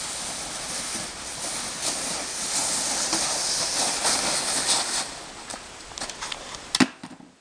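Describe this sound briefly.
Rustling and crunching through snow as a loaded sled is hauled along.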